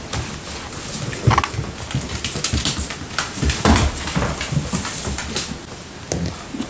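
Four-week-old puppies playing with their mother dog: a few brief squeaks and yips over scuffling and mouthing noises.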